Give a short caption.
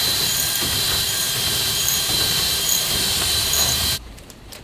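Workshop tool sounds.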